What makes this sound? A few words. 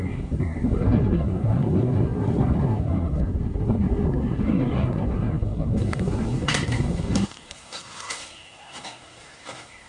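wind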